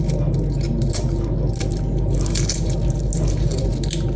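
Shells being cracked and peeled off cooled hard-boiled eggs: scattered small crackles and crunches at irregular intervals, over a steady low hum.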